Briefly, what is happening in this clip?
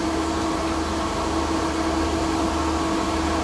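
Angle grinder grinding the weld joint of a P22 alloy-steel pipe, its motor running with a steady whine.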